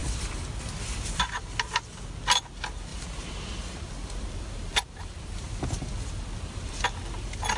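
Scattered light clicks and clacks of hardware being handled while fitting a steering wheel to its hub, about eight in all, over a low steady rumble.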